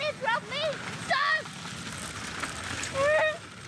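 Shopping trolley rolling fast downhill on a paved path, its wheels and wire frame rattling in a steady rumble, with children's short, high-pitched yells over it in the first second and a half and again a little past three seconds.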